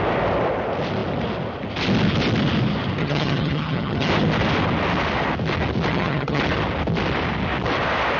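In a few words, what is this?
naval gunfire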